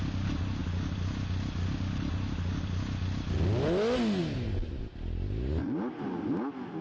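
Motorcycle engine running at idle, then revved up and back down about halfway through, blipped a few more times, and held at a higher rev as it fades out near the end.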